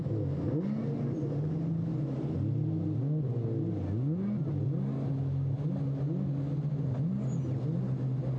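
Twin Yamaha 150 outboard engines on a Sea Hunt Game Fish 25 running hard. Their pitch surges up and down again and again over a steady engine note, then holds steadier near the end.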